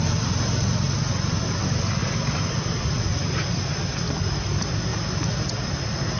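Outdoor ambience: a steady high-pitched insect drone over a constant low rumble, with a few faint ticks.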